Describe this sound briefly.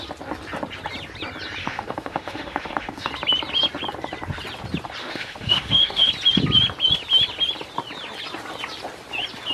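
A brood of ducklings peeping in short, fast runs of high calls, several times over.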